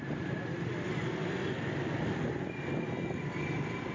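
Steady background road traffic noise: a continuous noisy din with no single event standing out.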